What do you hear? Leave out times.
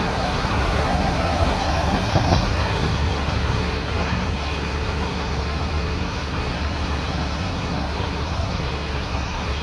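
Steady open-air field ambience with a low hum and faint distant voices.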